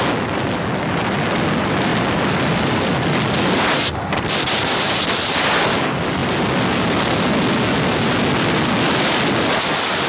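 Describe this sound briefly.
Loud, steady rush of wind buffeting the microphone of a phone held out on a moving motorbike.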